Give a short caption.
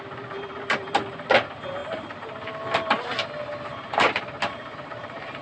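Sharp clicks and knocks of plastic as a scooter seat and body panels are handled and fitted.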